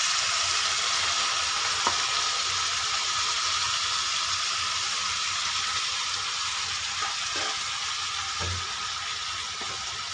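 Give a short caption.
Chopped onion, garlic and ginger sizzling in hot oil in a stainless steel pot.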